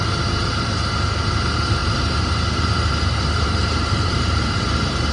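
Steady low hum inside a car's cabin while the car sits stopped at a traffic light, its engine idling.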